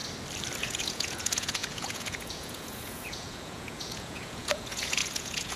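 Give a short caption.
Juvenile eastern bluebird bathing in a shallow bird bath, its wings flicking the water in several short bursts of splashing.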